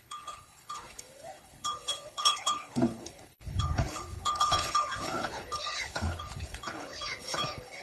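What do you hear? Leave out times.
Goats bleating, with a small bell clinking over and over, among people's voices.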